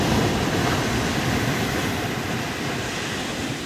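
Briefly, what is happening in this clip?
Atlantic surf breaking on a sandy beach.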